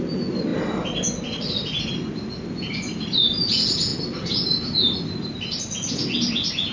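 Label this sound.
bird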